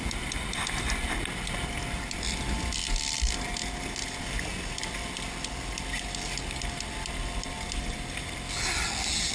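A boat's motor hums steadily under low wind rumble and water slapping against the hull. A sharp thump comes about three and a half seconds in.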